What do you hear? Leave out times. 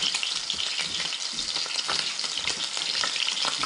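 Trout and bass fillets frying in oil in a stainless steel skillet, a steady sizzle, with irregular light knocks of a dull knife slicing a tomato on a plastic cutting board.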